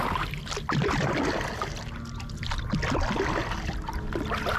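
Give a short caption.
Kayak paddle strokes.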